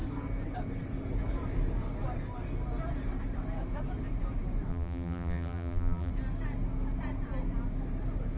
中山區劍潭里, Taipei City - soundmap20121117
Conversation sound on the MRT, sony pcm d50+OKM2